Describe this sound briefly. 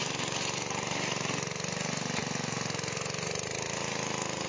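Wheel Horse 702 garden tractor's freshly rebuilt Kohler K161 single-cylinder engine running steadily while the tractor pushes snow with its front plow blade.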